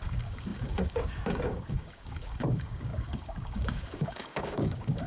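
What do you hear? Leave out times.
Wind buffeting the microphone and water sloshing against the hull of a small open fishing boat, with scattered knocks and splashes as a baited hand line is dropped over the side and paid out.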